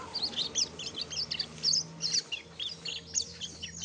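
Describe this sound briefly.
Asian glossy starling (cucak keling) singing: a rapid, nearly continuous stream of high chirps and whistles with brief gaps, including a couple of downward-sliding whistles.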